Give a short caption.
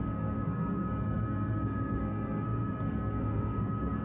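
Cabin noise inside a CRJ200 regional jet climbing after takeoff: a steady roar of its rear-mounted General Electric CF34 turbofans and the airflow, with a steady high whine on top.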